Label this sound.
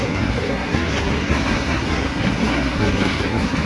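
freight train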